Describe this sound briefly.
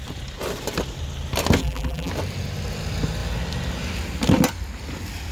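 Irregular knocks, clicks and clatters of discarded plastic and metal household appliances being handled and moved, including a deep fryer's hinged lid and wire basket, over a low steady rumble.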